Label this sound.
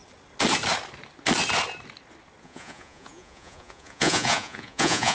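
shotgun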